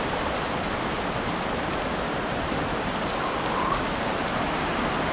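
Small mountain stream rushing steadily over rocks, a continuous even hiss of flowing water.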